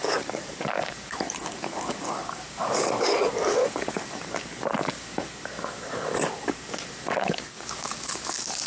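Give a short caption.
Close-miked eating sounds: a person chewing and biting, with many sharp crunchy snaps.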